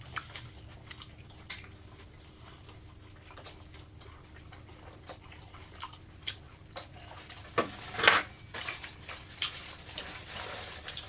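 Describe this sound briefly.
Knives and forks clinking and scraping on plates while people eat pizza, in scattered light clicks with a few sharper clacks.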